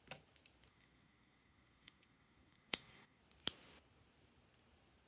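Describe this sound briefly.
Scissors snipping open the corner of a plastic zip bag of slime: a handful of short sharp snips and clicks on a quiet background.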